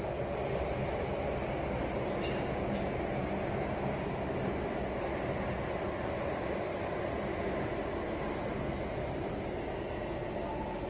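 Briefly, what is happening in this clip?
North East Line metro train running through a tunnel, heard from inside the carriage: a steady rumble of wheels and motors with a few faint ticks.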